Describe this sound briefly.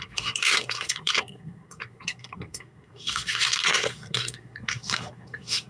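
Thin plastic packaging bag crinkling and rustling as it is handled, in irregular short bursts with scattered small clicks.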